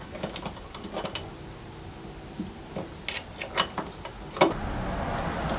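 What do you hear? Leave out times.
Light clicks and taps of small bolts and a metal bracket being handled and fitted by hand.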